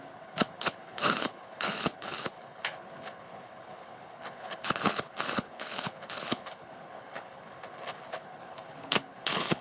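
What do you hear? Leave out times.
Stick (arc) welding electrode striking and crackling in short sputtering bursts as tack welds are laid on a steel square-tube frame. Three clusters of crackle.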